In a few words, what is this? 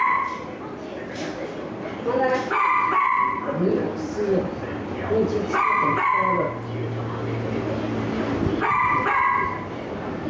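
dog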